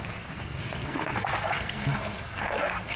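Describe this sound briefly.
Irregular sloshing and splashing of shallow muddy water, made by someone wading and groping through the mud by hand for fish.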